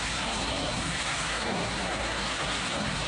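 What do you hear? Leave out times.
High-pressure hot-water jet from a pressure-washer lance blasting the metal body panels and a wheel of a minibus.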